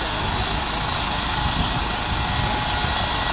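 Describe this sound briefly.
Eurocopter EC135 helicopter running on the ground with its rotor turning: a loud, steady rush of turbine and rotor noise with a thin high whine.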